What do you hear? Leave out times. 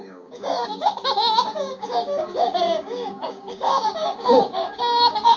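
A baby laughing, in bout after bout of laughter.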